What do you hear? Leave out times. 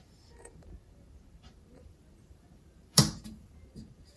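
Two wood-framed glass cabinet doors shut one after the other, each with a sharp click as it meets the cabinet.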